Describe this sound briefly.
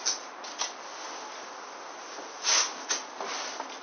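Scattered light scrapes, knocks and rustles as a large terracotta pot is handled and shifted on a slatted wooden table.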